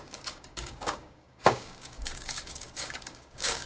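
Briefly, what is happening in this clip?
Foil wrapper of a Bowman University Chrome basketball card pack crinkling and crackling as it is torn open and handled.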